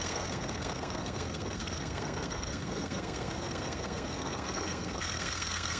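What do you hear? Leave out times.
NyVraa willow harvester and tractor engines running steadily under load while cutting and chipping willow, with a steady high-pitched whine over the low engine hum.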